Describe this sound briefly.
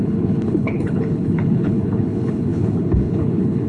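Kitchen handling sounds: scattered knocks and clinks of bottles, glassware, dishes and utensils over a steady low hum with a faint held tone.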